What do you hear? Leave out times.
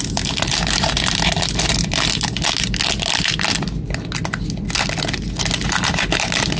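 Foil wrapper of a Panini Select UFC trading-card pack being torn open and crinkled by hand.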